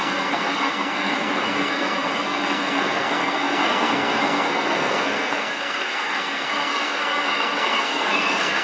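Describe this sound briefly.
Container freight train passing, its wagons' steel wheels rolling steadily over the rails with clickety-clack, and a few thin steady ringing tones from the wheels running through the noise.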